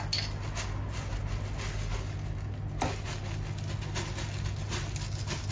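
Light clicks and knocks from handling a plastic jar of slow-release fertilizer pellets, with one sharper click about three seconds in.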